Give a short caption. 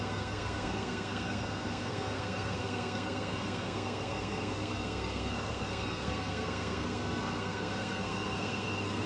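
A Haas VF-3YT/50 CNC vertical mill runs behind its closed doors with coolant spraying inside the enclosure. It makes a steady machine hum with several steady whining tones over a hiss.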